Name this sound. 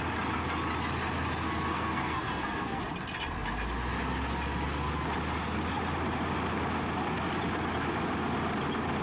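bulldozer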